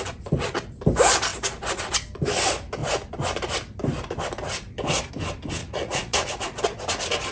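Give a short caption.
Palette knife spreading and scraping thick oil paint across a canvas.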